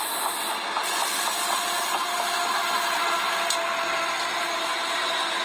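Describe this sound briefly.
Union Pacific freight train's lead diesel locomotives approaching out of a tunnel: engine and rail noise growing steadily louder as the train draws near.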